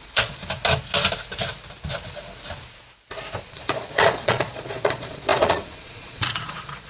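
Irregular clicks and light knocks of glass and ice cubes, a few sharper ones with a short ring, as a lime wedge is pushed onto the rim of a glass of orange juice over ice.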